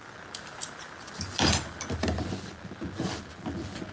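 Small clicks and taps of hobby tools and plastic kit parts being handled on a workbench, with one sharp click about one and a half seconds in.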